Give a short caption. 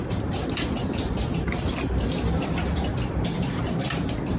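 Wooden-wheeled, weight-driven replica of a 1640 stone clock ticking steadily through its verge-and-foliot escapement: a quick run of soft wooden clicks.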